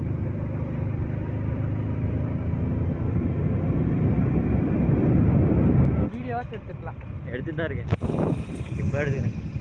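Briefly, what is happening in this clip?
Motorcycle running while being ridden, with wind rushing over the microphone.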